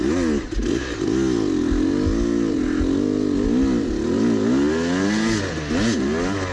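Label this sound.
dirt bike engine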